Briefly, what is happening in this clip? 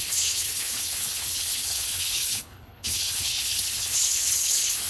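Graco 395 Ultra airless paint sprayer with a 310 tip spraying paint.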